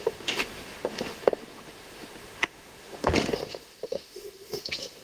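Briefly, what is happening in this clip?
Irregular crunching and scraping footsteps on rocky, gravelly ground.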